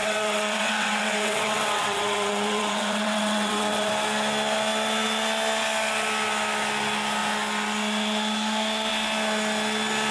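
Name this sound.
sander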